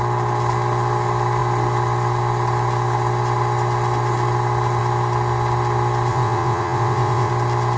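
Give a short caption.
Steady low hum of running aquarium equipment, with several faint steady higher tones over it and a couple of faint clicks.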